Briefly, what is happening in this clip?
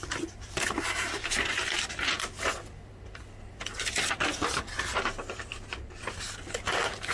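Packaging being torn open and handled: irregular rustling and tearing.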